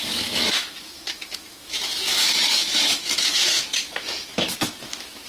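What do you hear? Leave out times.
Utility knife slicing through packing tape and cardboard on a shipping box: two long scraping cuts.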